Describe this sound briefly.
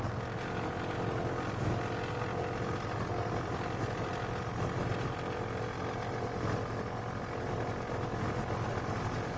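Beechcraft C-45 Expeditor's twin Pratt & Whitney R-985 radial engines running steadily while the plane taxis, heard from inside the cockpit.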